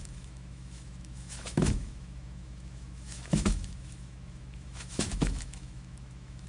Foley recording of impacts on grass and/or leaves.